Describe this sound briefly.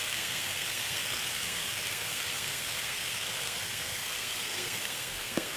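Minced chicken and diced vegetable filling sizzling steadily in a frying pan.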